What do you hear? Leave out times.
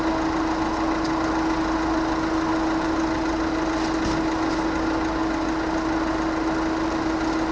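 Steady hum of an idling engine.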